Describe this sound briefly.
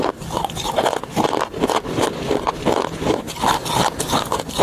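Crunchy biting and chewing, close to a clip-on lapel microphone.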